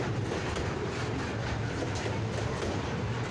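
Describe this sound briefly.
Freight train flatcars loaded with steel slabs rolling past, their steel wheels clattering steadily over the rail joints.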